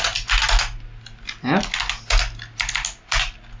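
Typing on a computer keyboard: irregular clusters of sharp key clicks.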